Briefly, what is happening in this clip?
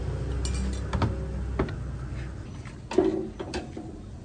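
Metal ladle and spoon clinking against stainless steel pots and a bowl as a noodle bowl is assembled.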